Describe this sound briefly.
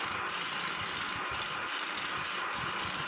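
Scroll saw running steadily, its thin fretwork blade moving up and down through a wooden plate as the calligraphy is cut out, with a continuous even noise.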